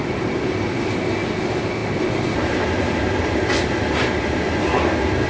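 Gas forge burner running with a steady rushing sound while a sword blade heats for heat treatment. A few sharp metal clinks sound as the steel blade is slid in and out of the forge opening, the loudest near the end.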